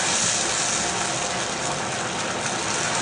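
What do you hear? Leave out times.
Tuna and shimeji mushrooms sizzling in a frying pan over a gas flame, a steady hiss throughout. Now and then metal tongs tap and scrape against the pan as the food is stirred.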